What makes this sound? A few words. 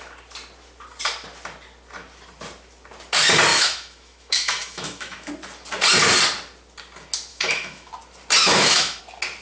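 power drill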